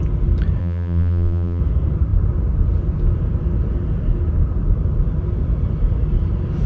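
A 2019 Chevy Equinox's 1.5-litre turbocharged four-cylinder engine idling with a steady low rumble. It is running rough with a misfire, logged as code P0300, with cylinder 4 currently misfiring.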